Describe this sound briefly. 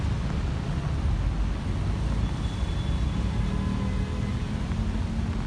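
Heavy rain and road traffic on wet city streets: a steady hiss over a low traffic rumble.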